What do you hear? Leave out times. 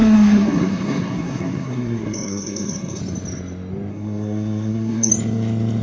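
Motorcycle engine revving up hard.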